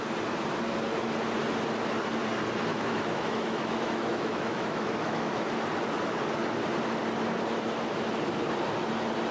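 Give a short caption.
New York City subway train pulling out of an underground station and running past: a steady rumble of wheels on rail with a few short high whines.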